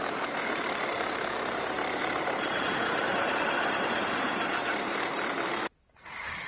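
Steady mechanical running noise with a rattle, like small motors. About five and a half seconds in it drops out for a split second, then resumes a little quieter.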